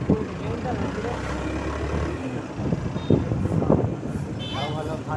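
People talking over the steady running and road noise of a moving vehicle.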